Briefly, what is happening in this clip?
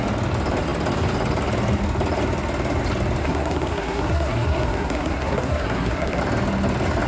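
John Deere 5405 tractor's three-cylinder turbo diesel engine running steadily at low revs.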